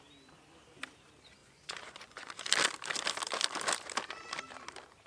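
Crinkling of a self-heating meal pouch's plastic packaging as it is handled, in dense crackly spells for a few seconds from about one and a half seconds in and again briefly near the end, after a single light click.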